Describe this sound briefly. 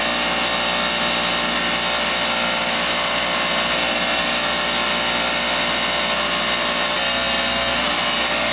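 CNC milling machine spindle spinning up, drilling a hole all the way through a small Uzi handguard stud with coolant spraying.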